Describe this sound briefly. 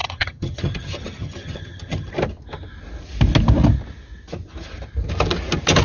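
Hard plastic dash pad of a Jeep Cherokee XJ being wiggled and lifted loose by hand: irregular clicks, knocks and creaks.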